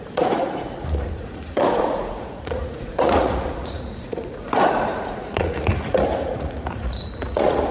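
Soft tennis rally: six sharp racket hits on a soft rubber ball about a second and a half apart, with softer bounces of the ball on the wooden floor between them and a few short shoe squeaks, each hit echoing in a large gym hall.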